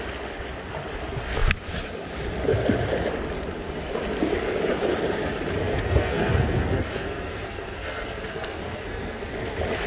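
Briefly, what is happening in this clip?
Sea waves washing against a rocky shore, with wind buffeting the microphone.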